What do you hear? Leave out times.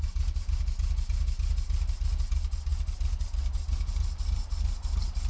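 The 1952 Fordson E83W pickup's four-cylinder sidevalve engine idling steadily.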